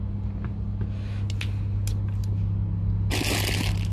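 Plastic packaging being handled: a few light clicks and taps, then a loud burst of crinkling plastic a little over three seconds in, over a steady low hum.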